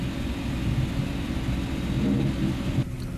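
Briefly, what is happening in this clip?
Steady background rumble and hiss of room and microphone noise with no one speaking.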